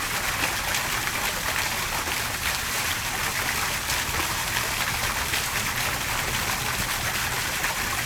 Soundscapes > Urban
water fountain city 01
Artificial fountain of an apartment building.
artificial, fountain, water